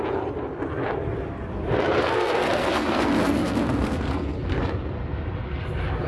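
Jet aircraft flying past: a loud rushing roar that swells suddenly about one and a half seconds in.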